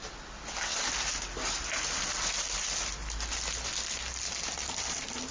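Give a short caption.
Crinkling and rustling of a shrink-wrapped magazine and packing being handled, with a few sharp clicks, in two stretches.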